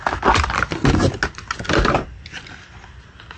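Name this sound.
blister pack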